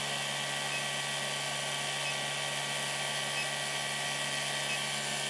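Benchtop induction heater running as a steel bar in its work coil heats to red hot: a steady electrical hum with a thin high whine.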